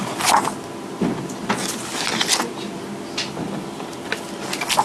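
Pages of a book being handled and turned: short paper rustles and flicks, a few separate bursts with quiet between.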